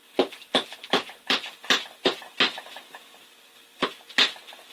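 Hammer tapping staples flush into the seat base of a four-wheeler seat being re-covered in vinyl: a quick run of seven sharp taps, then a pause and two more near the end.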